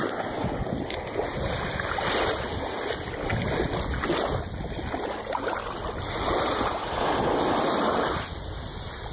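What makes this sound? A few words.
ocean waves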